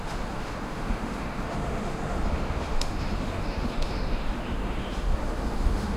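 Outdoor ambience: an uneven low rumble on the microphone, with a few faint, short, high chirps about halfway through.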